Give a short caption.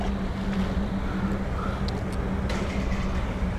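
A steady low engine hum with a rumble underneath, with a few light clicks scattered through.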